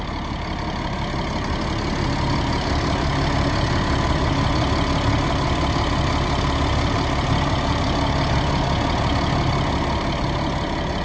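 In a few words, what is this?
truck engine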